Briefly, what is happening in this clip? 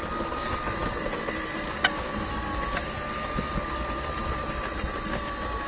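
G-scale Piko "Clean Machine" model locomotive's battery-powered electric motor whining, heard from on top of the locomotive, with a low rumble of the wheels on the track.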